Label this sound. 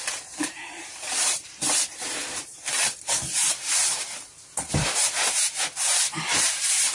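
cardboard box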